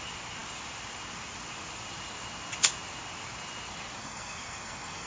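A single crisp click of a 60-degree wedge striking a golf ball on a short pitch shot, about two and a half seconds in, over a faint steady outdoor hiss.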